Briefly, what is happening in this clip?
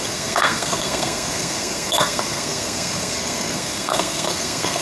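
Hand-tool work on bricks and cement mortar.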